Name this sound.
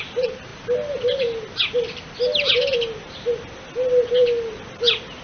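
bird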